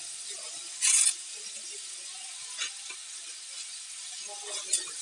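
Soaked poha (flattened rice) being tipped into a pan of frying vegetables, with a low sizzle. There is a brief rush of noise about a second in as a batch goes in, and a few light clicks, the sharpest near the end.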